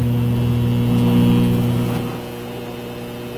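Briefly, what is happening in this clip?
A 1936 Silvertone 4563 six-tube table radio hums steadily through its speaker while its dial is tuned between stations.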